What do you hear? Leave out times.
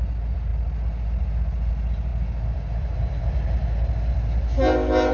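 Freight train's GE ES44AH diesel locomotives approaching under power, a low engine rumble slowly growing louder.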